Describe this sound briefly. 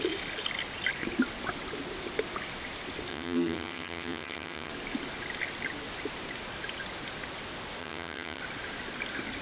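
Underwater sound of shallow, surging seawater picked up by a submerged camera: a steady hiss with irregular gurgles and bubbling and a few sharp clicks.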